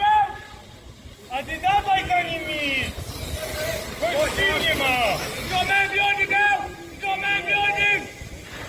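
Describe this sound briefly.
People's voices calling and shouting in short raised bursts, with no clear words.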